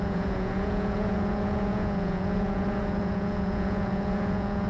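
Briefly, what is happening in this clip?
Multirotor drone's motors and propellers humming steadily, heard close up from the camera on the drone itself, the pitch wavering slightly as it hovers and turns.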